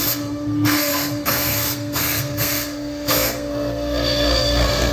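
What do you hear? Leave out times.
Onefinity CNC router's spindle running at 18,000 rpm with a steady whine while its bit cuts end-grain larch.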